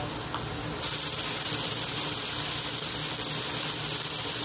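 Trout strips sizzling on a hot Blackstone flat-top griddle, the sizzle growing louder and brighter about a second in as the fish goes on.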